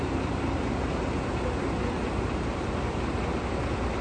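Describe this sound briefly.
Diesel engine of a Tadano Faun ATF 160G-5 all-terrain crane running steadily while the crane hoists counterweight slabs onto its superstructure.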